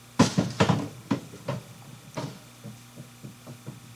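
A bass drum being rolled and bumped across the wooden set floor: irregular knocks and thumps, heaviest in the first two seconds, then lighter scattered ticks.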